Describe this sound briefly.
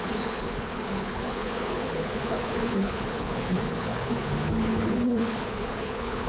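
A honey bee colony humming steadily as it clusters on and around its wooden hive box, freshly transferred into it.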